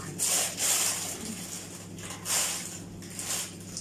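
Plastic bag covering a bowl of dough crinkling in about four short bursts as hands reach under it, with a low steady hum behind.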